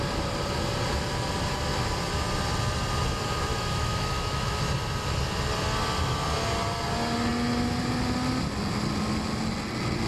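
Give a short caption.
Sport motorcycle engine running hard at speed under heavy wind rush, its note climbing in pitch and holding steady for long stretches.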